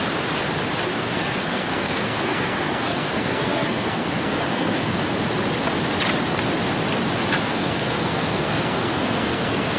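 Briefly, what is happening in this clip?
Rushing river rapids.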